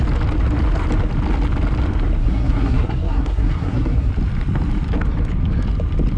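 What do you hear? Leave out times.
Wind buffeting a handlebar-mounted camera's microphone, with the tyres of a Trek Remedy mountain bike rumbling over a dirt singletrack as it descends at speed; loud and steady throughout.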